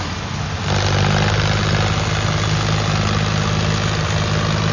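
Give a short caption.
Tractor engine running steadily under the rushing hiss of wheat grain pouring out of a tipping trailer.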